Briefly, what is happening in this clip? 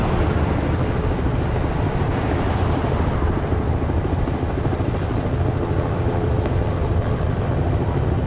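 Vehicles passing close by on a road.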